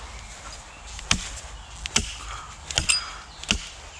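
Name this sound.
hatchet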